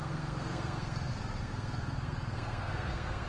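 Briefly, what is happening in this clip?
A road vehicle's engine running steadily while driving, with the even rush of road and wind noise around it.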